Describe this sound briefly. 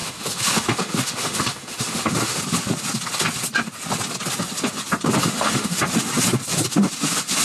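Cardboard box being opened and a computer case pulled out of it.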